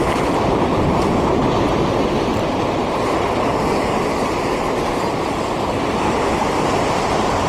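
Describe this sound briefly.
Sea waves breaking and washing against shoreline rocks in a steady roar of surf, swelling a little louder a couple of times.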